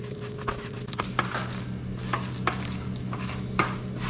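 A hand mixing wet masala paste on a stainless-steel platter: irregular squelching with light scrapes and taps of fingers against the metal, over a steady low hum.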